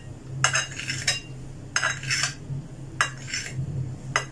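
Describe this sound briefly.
Knife cutting set jelly into small cubes on a ceramic plate.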